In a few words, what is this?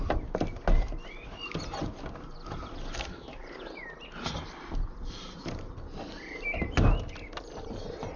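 roof vent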